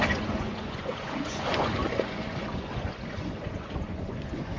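Wind buffeting the microphone over the steady wash of sea water around a small drifting boat, with a brief drop-out about a third of half a second in.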